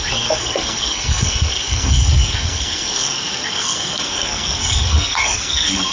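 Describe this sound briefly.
Steady, high-pitched insect chorus buzzing without a break.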